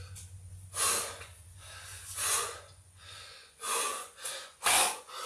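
A man breathing hard from exertion between burpees: deep, noisy breaths about every second and a half, the loudest near the end.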